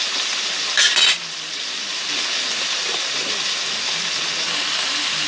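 Food sizzling in a pan, a steady hiss, with a short metal clatter of cookware or cutlery about a second in.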